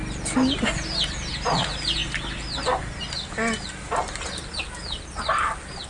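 Chickens faintly in the background: a hen clucking every second or so over a steady string of short, high, falling chick peeps, two or three a second.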